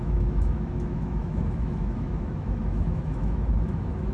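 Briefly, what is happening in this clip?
Chiba Urban Monorail suspended monorail car, heard from inside: a steady low rumble.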